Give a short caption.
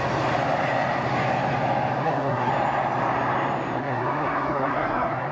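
Metro-North GP40FH-2 diesel locomotive 4903 pushing a passenger train away along the track.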